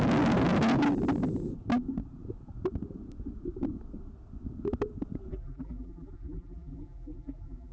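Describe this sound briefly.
A scuba diver's exhaled bubbles rushing from the regulator, heard underwater.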